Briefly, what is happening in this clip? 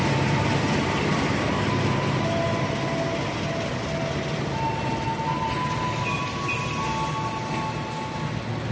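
KAI CC 206 diesel-electric locomotive pulling a passenger train into a station.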